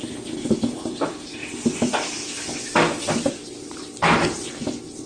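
Scattered soft knocks and clicks of hands at work, with one sharper knock about three and a half seconds in.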